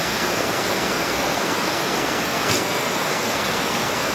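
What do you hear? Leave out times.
Heavy rain falling steadily, drumming on and streaming off corrugated metal roofing.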